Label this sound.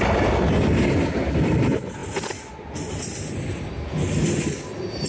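freight train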